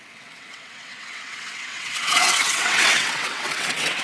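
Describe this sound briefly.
HO-scale model train running past on its track.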